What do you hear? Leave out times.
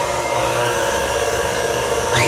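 A few light knocks.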